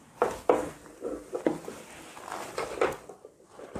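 Handling noise from a padded fabric baby hip-seat carrier being turned over and unfolded: a string of irregular rustles and light knocks from its fabric, straps and buckles, the strongest about half a second in.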